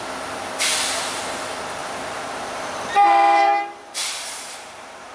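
Pikes Peak Cog Railway diesel railcar No. 24 running under a steady hum, with a sharp hiss of air about a second in. A little past the middle it gives one horn blast of several tones, about a second long, followed at once by another short hiss of air.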